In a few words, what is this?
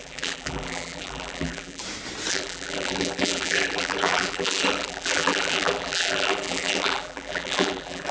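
plastic packaging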